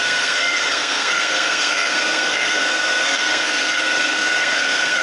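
Distant airport apron noise: a steady rush of engine noise with a thin, high, steady whine, beginning to fade out right at the end.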